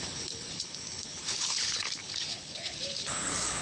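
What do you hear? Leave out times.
Scattered sharp crackles and twig snaps from a small smoking kindling fire being tended by hand.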